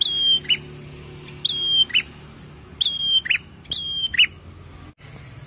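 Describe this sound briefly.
Prenjak calling repeatedly.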